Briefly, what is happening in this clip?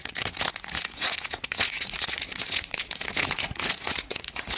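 Foil booster-pack wrapper crinkling and crackling continuously as hands work it open.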